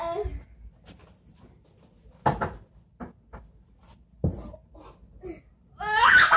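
A few hollow knocks as a boy kicks up onto a wooden gymnastics bar and swings upside down, with a short cry at the start and a louder, rough cry near the end.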